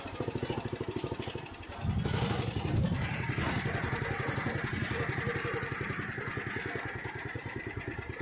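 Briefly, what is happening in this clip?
Small engine of a custom ride-on garden tractor running as it drives along, its speed rising and falling several times.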